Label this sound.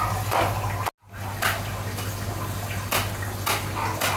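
machete chopping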